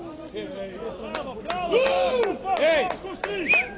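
Men shouting on the touchline after a goal, short rising-and-falling calls one after another, with a few sharp hand claps among them.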